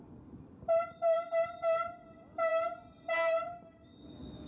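Horn of an RGV high-speed trainset sounding in a run of blasts over the low rumble of the train rolling past: four short toots in quick succession a little under a second in, then two slightly longer ones.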